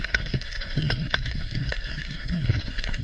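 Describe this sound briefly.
Underwater ambience picked up through a camera housing: a steady crackle of fine clicks over muffled low rumbling, with dull thuds and swells from water movement and handling a few times.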